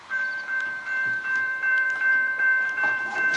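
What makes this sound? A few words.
crossing bell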